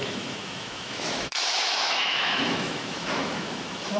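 Kendo sparring with bamboo shinai during dou-strike practice: a sharp hit about one and a half seconds in, followed by a loud, noisy rush of sound as the exchange goes on.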